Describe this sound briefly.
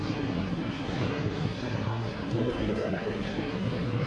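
Steady din of a busy buffet dining hall: many people chattering at once over a low, steady rumbling hum.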